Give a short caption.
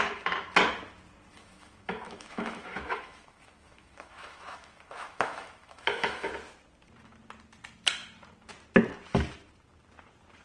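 Plastic wrapping on a bouquet of fresh flowers crinkling in several bursts as it is handled and cut open with scissors.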